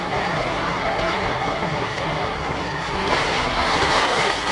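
Heavy rain falling hard on a small car's roof and windshield, heard from inside the cabin as a dense, steady hiss.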